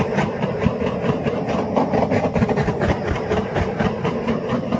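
Handheld blowtorch flame hissing steadily, with a fast flicker, as it is passed over wet acrylic paint.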